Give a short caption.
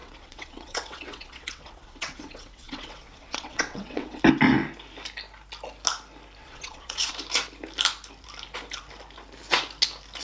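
Close-miked mouth sounds of people eating chicken feet with their fingers: wet sucking, lip-smacking and chewing, full of short clicks.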